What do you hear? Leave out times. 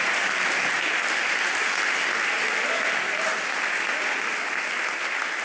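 Concert audience applauding loudly right after the final chord.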